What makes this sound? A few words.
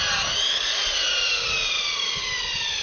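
power tool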